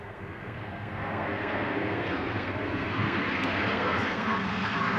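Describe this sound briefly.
Boeing 787 Dreamliner airliner's jet engines on final approach with gear down, passing low.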